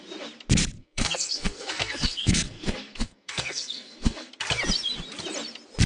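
Arrows striking archery targets and the ground, several sharp thuds at irregular intervals, with birds chirping between the hits.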